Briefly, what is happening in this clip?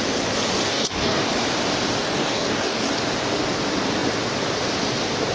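Steady rush of a rocky mountain river's current and nearby rapids running over boulders.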